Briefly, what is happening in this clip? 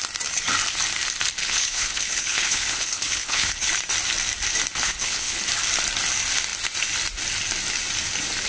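Sliced raw onions frying in hot oil in a steel kadai on medium heat, a steady sizzle with scattered crackles and pops, early in the frying before the onions turn translucent.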